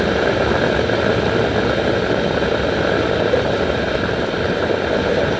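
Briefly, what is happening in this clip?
Douglas DC-7's four Wright R-3350 radial piston engines and propellers droning steadily, heard from inside the cockpit.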